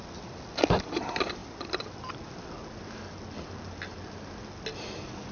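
A sharp knock about half a second in, then a quick string of light clicks and rattles, with a few faint ticks later: a metal lid being worked loose and lifted off a glass olive jar.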